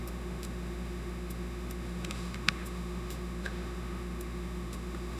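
Homemade reed-switch electromagnet motor running: irregular sharp ticks about twice a second, with one louder click a little past halfway, over a steady electrical hum.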